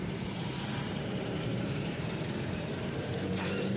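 Floodwater draining in a whirlpool down a round storm-drain inlet: a steady rushing of water, with a faint low hum underneath and a short louder hiss near the end.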